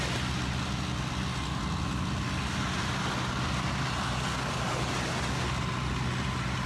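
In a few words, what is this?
ocean waves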